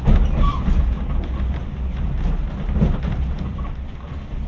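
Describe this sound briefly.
Wheels of a vintage railway saloon carriage running along the track, heard from inside the carriage: a steady low rumble with scattered knocks over the rail joints.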